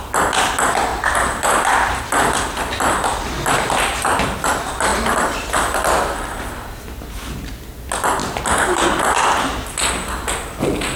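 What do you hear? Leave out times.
Table tennis rally.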